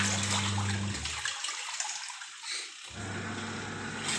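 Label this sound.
washing machine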